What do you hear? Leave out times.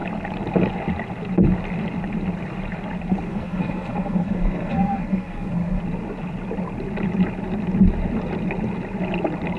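Paddle strokes of a crew paddling a 24-foot wooden war canoe: water swishing along the hull.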